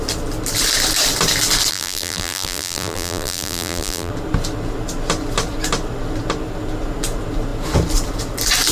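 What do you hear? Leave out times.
A stack of Bowman Chrome baseball cards slid and flipped one at a time in the hands: scattered sharp clicks.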